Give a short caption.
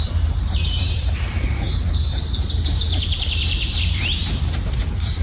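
Outdoor woodland ambience: birds chirping and insects calling over a steady low rumble.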